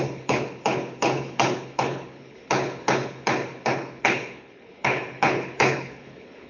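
Small hammer tapping a nail into a PVC wall panel along a seam: quick, sharp taps about three half a second in runs with two short pauses, stopping about five and a half seconds in.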